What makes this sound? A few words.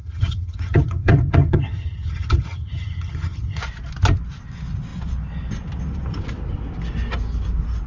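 tools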